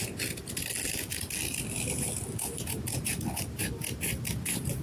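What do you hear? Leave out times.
Scissors cutting paper.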